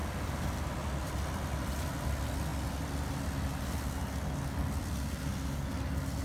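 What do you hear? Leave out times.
John Deere W70 combine harvester running while harvesting standing corn: a steady, loud low engine drone with the noise of the machinery over it. It grows slowly fainter as the combine moves away.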